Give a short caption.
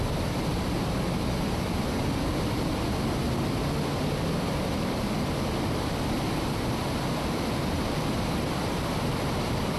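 Water rushing through an open dam spillway: a loud, steady rush with a heavy low rumble.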